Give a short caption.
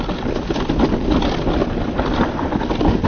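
Mountain bike riding down a dirt and rock trail: steady wind noise on the microphone over tyres rolling on the ground, with frequent knocks and rattles from the bike over bumps.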